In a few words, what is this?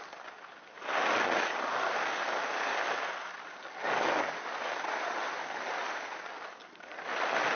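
skis on snow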